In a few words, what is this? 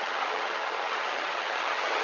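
sea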